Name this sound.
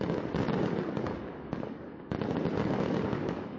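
fireworks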